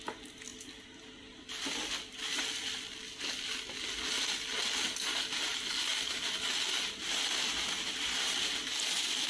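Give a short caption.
Plastic packaging crinkling and rustling as it is handled and unwrapped by hand.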